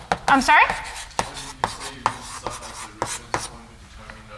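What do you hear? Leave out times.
Chalk writing on a blackboard.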